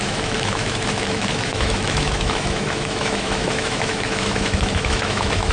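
Light drizzle falling in the woods: a steady soft hiss with many small, scattered drop ticks.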